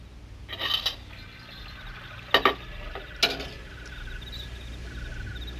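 Crickets chirping faintly and steadily, broken by a short rustle about half a second in and a few sharp knocks around two and a half and three and a half seconds in.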